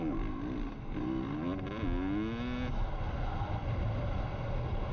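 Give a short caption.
Off-road motorcycle engines revving through an enduro course, their pitch climbing and dropping again several times over a steady engine and ground noise.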